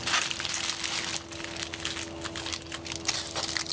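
Wrapping material being folded and crinkled tightly around a smoked turkey breast: irregular crinkles and rustles over a steady hum.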